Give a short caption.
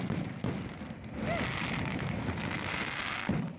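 Aerial fireworks display.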